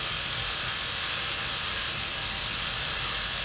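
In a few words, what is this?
finishing machine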